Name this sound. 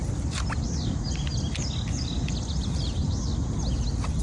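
card shuffling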